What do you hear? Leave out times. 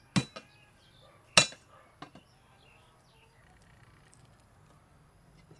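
Steel cleaver chopping garlic on a thick round wooden chopping board. A few single knocks come first.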